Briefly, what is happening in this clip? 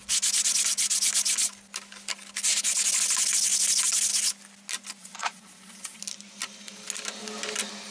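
Thin wooden strips being sanded by hand: a rough spell of rubbing.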